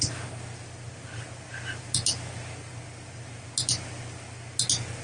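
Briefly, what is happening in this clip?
Computer mouse clicking while selecting objects on screen.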